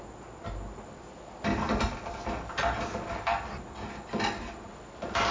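A hammer knocking on wooden wall studs, with about five irregular sharp knocks beginning about two seconds in, as stapled electrical cable is worked loose from the framing.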